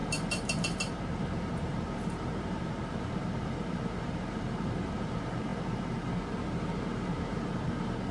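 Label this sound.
wok utensil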